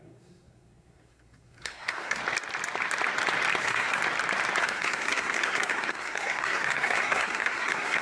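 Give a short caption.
Audience applauding.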